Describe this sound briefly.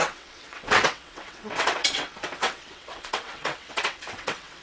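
A metal utensil clicking and scraping against a cast iron skillet as bacon is turned, in a run of short, irregular sharp knocks.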